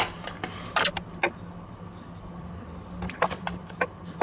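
Two sharp knocks about a second in as a stainless steel tray and raw duck breasts are handled on a wooden cutting board. Near the end, a run of light clicks as a knife scores the duck skin against the board.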